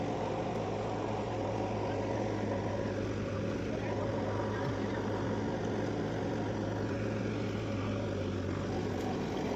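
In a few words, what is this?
backhoe loader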